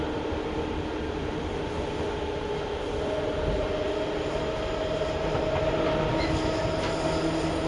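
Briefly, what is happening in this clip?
Seibu 2000 series electric train in motion, heard from inside the car: a steady rumble with a traction-motor whine that climbs slowly in pitch as the train gains speed.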